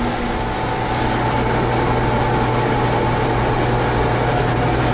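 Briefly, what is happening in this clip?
Ventilation fan running: a steady low hum with a faint higher whine.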